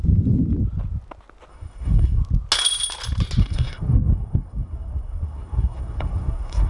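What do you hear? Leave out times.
Outdoor wind buffeting the microphone, making an uneven low rumble, with scattered light clicks.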